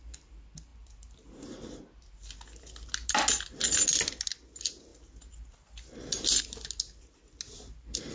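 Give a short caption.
Small metal clicks and rattles as a lever-lock pick and tension tool work inside an ERA 975 five-lever padlock, with the steel padlock and tools handled in the hand. The clicks come singly and irregularly, with a few louder clusters of rattling.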